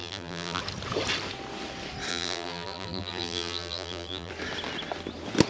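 Steady low wind and lapping lake water at the shore, with a quick run of faint high chirps about halfway through.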